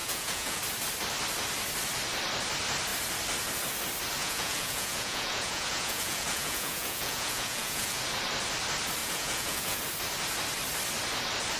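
Loud, steady TV static: a dense white-noise hiss.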